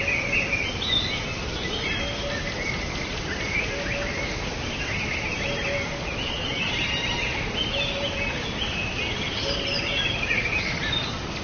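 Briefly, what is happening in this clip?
Songbirds singing in bouts of quick, chirpy high phrases over a steady outdoor background hiss.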